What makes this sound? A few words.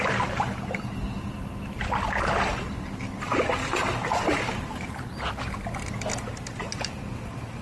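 water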